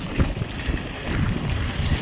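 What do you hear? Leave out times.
Wind rushing over a mountain-bike-mounted action camera's microphone during a fast descent on a dirt trail, with tyre and trail rumble and the bike rattling over bumps.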